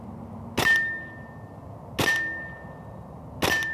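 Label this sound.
air rifle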